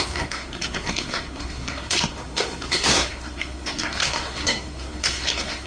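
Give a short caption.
Foil wrapper of a shortening stick crinkling and rustling as it is peeled off by hand.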